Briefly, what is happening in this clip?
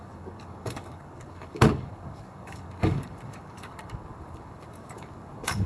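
Car door of a sedan opened and shut as someone climbs out.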